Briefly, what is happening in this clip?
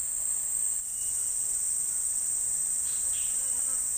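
Steady high-pitched insect chorus, a continuous shrill drone, with a few faint short chirps over it.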